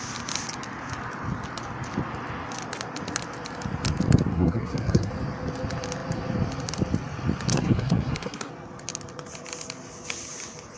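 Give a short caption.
Wood logs burning in a steel barbecue grill, crackling and popping throughout.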